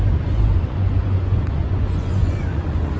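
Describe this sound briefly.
A kitten meowing.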